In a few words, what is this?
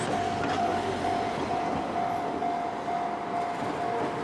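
railway crossing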